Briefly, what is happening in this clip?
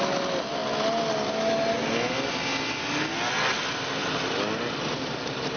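Vintage two-stroke snowmobile engines running and revving as sleds ride past one after another, the engine pitch rising and falling.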